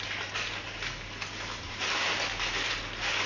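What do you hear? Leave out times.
Paper burger wrapper being crumpled and a paper takeaway bag rustling as it is handled, crackling in two spells.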